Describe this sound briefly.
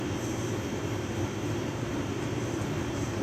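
Steady low hum of room noise, such as air conditioning.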